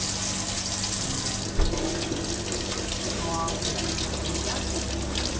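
Water from a tap running steadily into a stainless steel sink, splashing over a bunch of grapes being rinsed by hand. A single sharp knock about one and a half seconds in.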